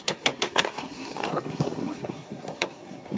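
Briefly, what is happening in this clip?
Claw hammers driving nails into wooden roof formwork: many quick, sharp strikes in an irregular rhythm.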